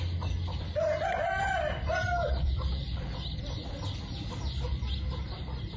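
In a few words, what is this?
rooster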